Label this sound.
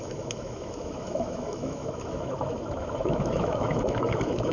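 underwater noise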